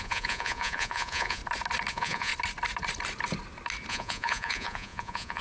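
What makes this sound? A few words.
scraping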